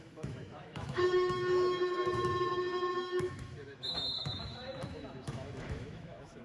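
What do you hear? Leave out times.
Basketballs bouncing on an indoor gym court floor, repeated thuds echoing in the hall under the chatter of players.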